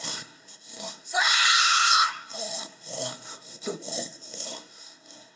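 A woman's hog call into a microphone: a loud, high cry that rises and is held for about a second, followed by a string of short, pig-like calls that die down near the end.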